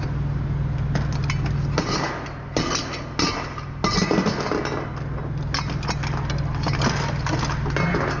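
Steel transport chains clinking and clanking against each other and the hooks as they are handled and hooked through the eye of a steel coil, in irregular sharp metallic knocks. A steady low hum runs underneath, dropping out for a couple of seconds near the middle.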